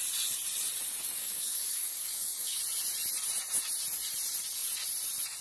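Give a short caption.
Compressed-air blow gun hissing steadily as it blasts WD-40 off a golf cart's rear drum-brake assembly.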